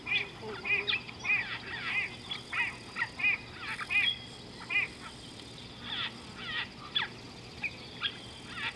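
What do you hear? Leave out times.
Birds calling over and over in short, repeated calls.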